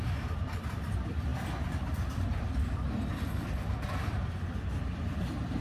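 Container wagons of a freight train rolling past, a steady low rumble of steel wheels on the rails.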